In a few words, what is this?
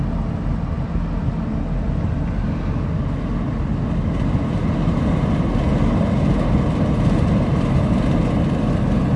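ship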